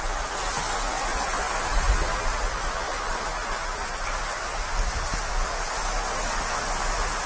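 Steady, even hiss of surf washing on a beach, with a faint low rumble underneath.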